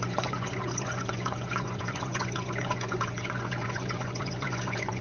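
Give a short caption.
Water trickling and fizzing steadily in a running home aquarium, with a steady low hum underneath.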